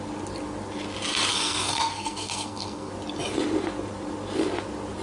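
A person biting into a raw red apple: a crunch about one and a half seconds in that ends in a sharp snap, then chewing with scattered small crunches and clicks.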